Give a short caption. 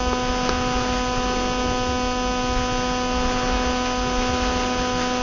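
Steady electrical mains hum, a constant buzz with many even overtones, running under the recording with no other sound.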